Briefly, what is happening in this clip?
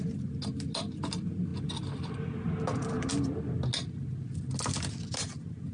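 Paper banknotes being handled and set into a clear divided cash tray: light rustling of bills with about a dozen scattered sharp clicks and taps.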